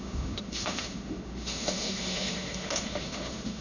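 Clear liquid slime activator being poured from a plastic squeeze bottle into a plastic bowl of glue mixture, a steady trickle of liquid, with a few light clicks.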